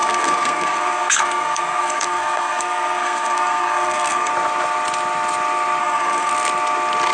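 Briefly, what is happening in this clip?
A fork stirring and scraping in a plastic tub of water as gelatin powder is mixed in.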